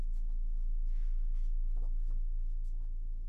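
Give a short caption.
Pages of a glossy album photo book being turned by hand, with a few soft paper swishes and rustles. A steady low hum underneath is louder than the paper sounds.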